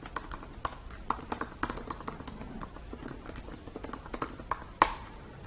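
Typing on a MacBook keyboard: irregular key clicks, with one louder keystroke about four and a half seconds in.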